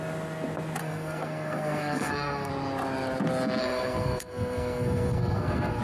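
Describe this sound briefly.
Motor of a remote-controlled model airplane droning high overhead, its pitch slowly rising and falling as the plane flies around.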